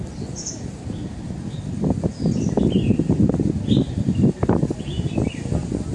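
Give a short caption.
Small birds chirping in short, scattered high calls over a gusty low rumble.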